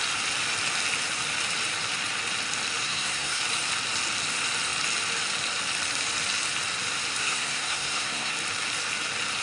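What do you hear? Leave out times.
Split tire track eels sizzling on a hot stone slab over a wood fire, a steady hiss.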